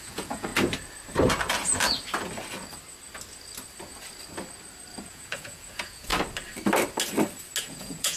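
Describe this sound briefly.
A hand screwdriver driving screws through a plastic wall basket into wooden slats: scattered knocks and rattles of plastic against wood.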